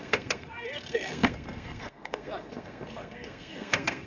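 A BMX bike rolling on a skatepark surface, with a few sharp knocks and clacks scattered through and short bursts of voices calling out.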